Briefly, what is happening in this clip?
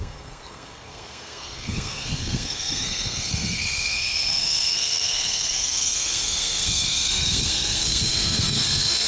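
Electric 450-size RC helicopter spooling up from rest: after a sharp click.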